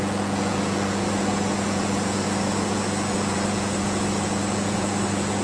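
Steady low electrical hum with an even hiss over it, unchanging throughout: room hum from a running appliance or fan.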